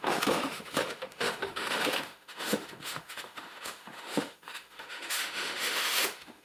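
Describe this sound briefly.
Handling noises: irregular clicks, knocks and light clattering of small objects being moved by hand.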